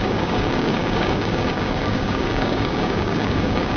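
Lit Bunsen burner's gas flame giving a steady rushing noise, with a low hum underneath.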